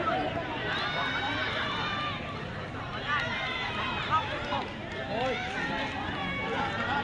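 Several young voices calling and shouting over one another, players and onlookers at a school football game, with one short knock near the middle.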